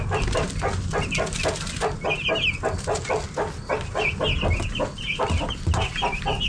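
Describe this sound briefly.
A flock of 10-day-old broiler chicks peeping, with many short, high peeps overlapping without a break.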